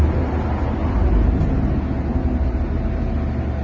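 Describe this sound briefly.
Steady background din of a shop.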